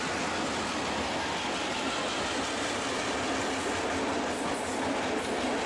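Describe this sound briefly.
Long freight train of loaded open coal wagons, hauled by a pair of EU07 electric locomotives, rolling through at steady speed: a continuous rumble and clatter of wheels on the rails.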